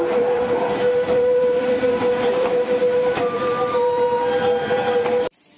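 Passenger train coaches rolling past, a dense rumble with a steady high tone held over it. The sound cuts off suddenly about five seconds in, leaving only a faint background.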